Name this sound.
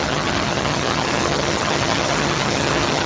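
water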